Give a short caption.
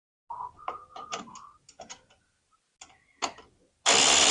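Light metallic clicks and clinks of a wrench working the exhaust header clamp bolts.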